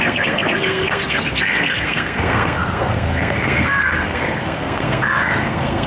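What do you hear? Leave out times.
Crows cawing.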